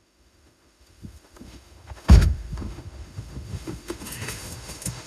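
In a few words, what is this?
car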